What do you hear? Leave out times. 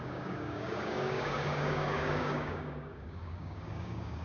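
Monster truck supercharged V8 engines running loud and deep as two trucks race, echoing around an indoor arena.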